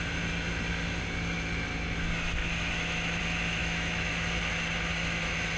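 Yamaha 50 hp outboard motor running steadily at speed, one unchanging engine hum under the rush and hiss of the boat's churning wake.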